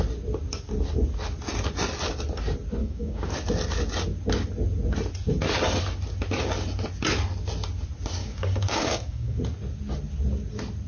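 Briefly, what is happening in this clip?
Hobby knife slicing through clear tape on a cardboard backing to free clear plastic pieces: irregular small scratches, clicks and crinkles of tape and card.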